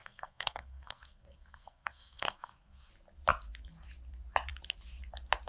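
Close-miked hand sounds around a mannequin head: irregular sharp clicks and crackles, a few every second, with a low rumble joining in past halfway.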